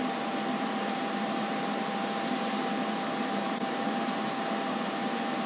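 Steady whir of cooling fans from the computer and test equipment, with a thin high-pitched whine held on one note. A single sharp click comes about three and a half seconds in.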